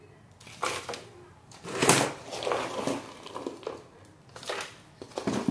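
Potting soil being scooped and handled, heard as irregular crinkling and rustling that starts about half a second in and is loudest around two seconds in.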